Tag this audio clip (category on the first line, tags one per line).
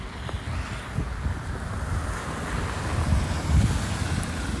Sound effects > Vehicles
auto
car
city
field-recording
street
traffic